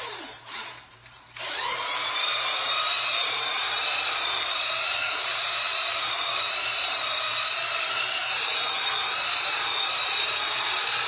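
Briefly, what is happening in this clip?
Electric RC truck's Titan motor and drivetrain whining at high revs as it spins donuts through shallow water on pavement.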